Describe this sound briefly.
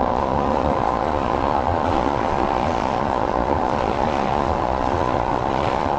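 Tram running along the line: a steady, loud rumble of wheels on rail and traction equipment, with occasional faint clicks.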